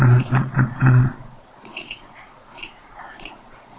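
Computer mouse clicking about five times, roughly a second apart, with a man's brief low murmur in the first second or so.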